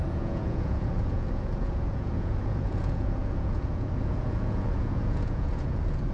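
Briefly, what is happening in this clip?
Orion V transit bus under way.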